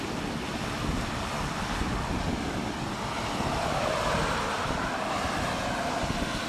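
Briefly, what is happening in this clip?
Beechcraft King Air 90 with GE turboprop engines in flight.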